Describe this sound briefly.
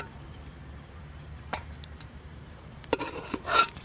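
A metal spoon scraping and clinking against a steel pot and plate as thick curry is served, a dozen or so short knocks and scrapes. Crickets chirr steadily and high-pitched behind it.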